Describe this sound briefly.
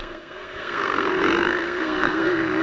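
Yamaha YZ450F four-stroke single-cylinder motocross engine under way, repeatedly revving up hard and easing off.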